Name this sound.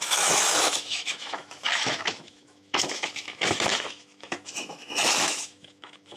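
paper tearing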